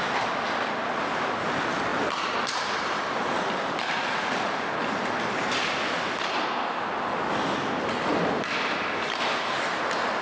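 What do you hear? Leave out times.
Ice hockey skates scraping and carving on rink ice, with a handful of sharp clacks of sticks striking the puck and the ice.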